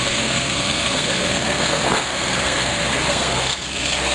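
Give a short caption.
Small electric walk-behind tractor running as it plows garden soil: a steady hiss-like noise with a faint hum.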